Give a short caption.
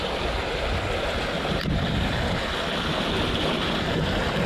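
Wind buffeting the microphone over a steady outdoor hiss.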